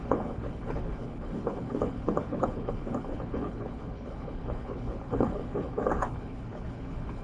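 Irregular light clicks and rattles of hand work: small parts and wiring being handled and fitted at a truck's battery box, a little louder around five and six seconds in, over a steady low hum.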